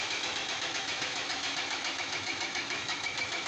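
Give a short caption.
Diesel engines of hydraulic excavators running as they dig rock, with a rapid, even pulsing.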